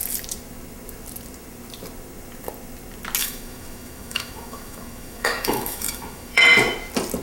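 Raw pork chops being forked off a plate into a slow cooker's stoneware crock: faint soft, wet handling sounds of the meat, then two sharp clinks of the metal fork on ceramic about five and six seconds in, the second the louder.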